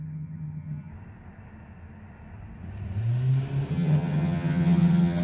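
Car engine heard from inside the cabin: a dull, steady low rumble for about three seconds, then the engine accelerating, its pitch rising steadily and getting much louder.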